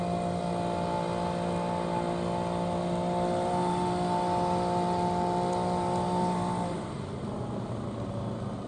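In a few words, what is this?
engine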